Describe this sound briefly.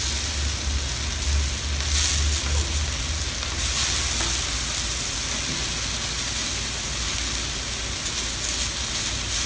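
Skirt steak and sliced mini peppers, red onion and garlic sizzling on a hot stainless steel teppanyaki griddle, with two spatulas stirring and turning the vegetables across the plate in short strokes.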